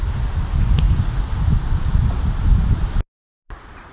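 Wind buffeting the microphone, an uneven low rumble. About three seconds in it drops out to a moment of dead silence, then comes back much fainter.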